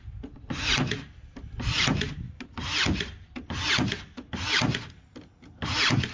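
Ryobi 18V One+ AirStrike cordless brad nailer firing 18-gauge brads into a wood strip in contact (bump) mode, trigger held and nose pressed down for each shot. Seven shots about a second apart, each a sharp crack with a short hiss.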